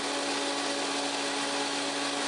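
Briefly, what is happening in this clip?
Scheppach HMS 850 planer thicknesser running steadily as a 2x4 is fed through the thicknessing side.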